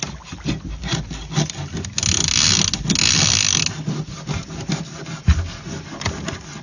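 A knife sawing and chopping through a piranha on a boat deck to make cut bait: irregular scraping strokes and knocks, with a longer, louder hiss about two seconds in and a sharp knock about five and a half seconds in.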